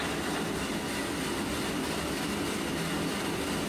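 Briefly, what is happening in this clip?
Small drum coffee roaster running steadily: the drum turning with its charge of Arabica beans, now at the even-yellow stage of the roast before first crack, along with the machine's motor and fan.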